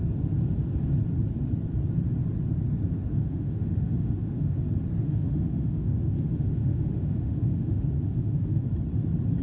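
Steady low rumble of a jet airliner's cabin noise during the climb just after takeoff: engines and rushing air heard through the fuselage from a window seat.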